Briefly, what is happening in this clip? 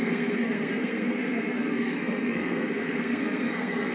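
A steady mechanical drone with no speech, even and unchanging in level.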